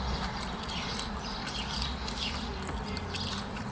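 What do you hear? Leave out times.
Close-up chewing and wet mouth sounds of a person eating a fried chicken sandwich and waffle fries: irregular smacks and crackles, over a low steady hum.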